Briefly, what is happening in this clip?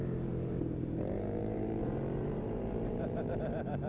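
Motorcycle engine running at road speed, heard from the rider's seat.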